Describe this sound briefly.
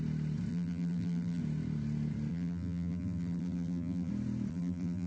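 Yamaha snowmobile engine idling steadily, sitting loaded in a pickup bed.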